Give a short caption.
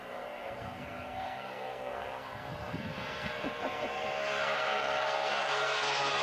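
Saito FG-57T petrol boxer-twin four-stroke engine and propeller of a 50cc RC model Corsair running in flight.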